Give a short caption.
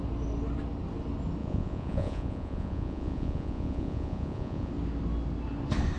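Tokyo Metro Marunouchi Line subway train running, heard from inside the car: a steady rumble of wheels on rail.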